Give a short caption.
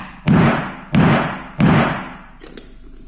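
Hammer striking a seal-driver disc to drive a new wheel bearing race into a 1989 Toyota pickup's front hub.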